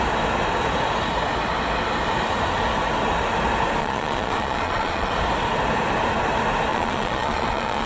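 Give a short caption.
Heat gun running steadily, its fan and hot air making a constant rushing noise that holds one level, as it blows onto a titanium bar to heat it.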